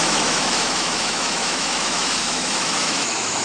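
Bell Boeing V-22 Osprey's engines and spinning proprotors running on a ship's flight deck: a steady, loud rushing noise.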